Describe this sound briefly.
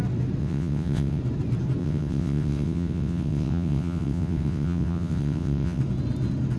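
Steady cabin drone of an Airbus A330 airliner in flight, heard from a window seat: engine noise and rushing air, even and unchanging, with a strong low hum.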